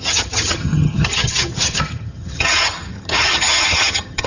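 A long-handled weed scraper rasping along the joints between concrete paving slabs, digging out weeds, in several uneven scraping strokes. The longest strokes come in the second half.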